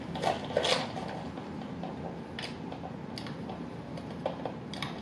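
Drinking soda through a straw from a paper fast-food cup: a handful of short, quiet sips, swallows and clicks spread over several seconds.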